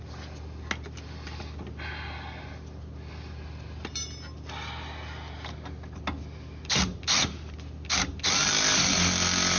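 Cordless ratchet spinning a brake caliper bolt in, running steadily for about four seconds from near the end. A few short knocks come just before it, as the socket is fitted onto the bolt.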